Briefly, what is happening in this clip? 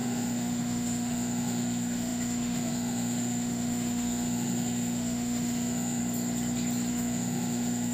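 Aquarium pump humming steadily, with a low hum and the rush of circulating water over a thin, steady high whine.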